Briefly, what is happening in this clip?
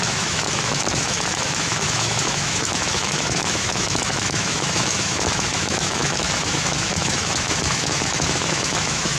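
Steady rain, an even hiss that does not let up.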